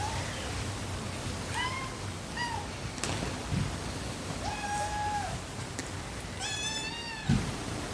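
Cats meowing quietly: two short meows about two seconds in, a longer one about five seconds in, and a drawn-out, louder meow near the end, followed by a brief soft thump.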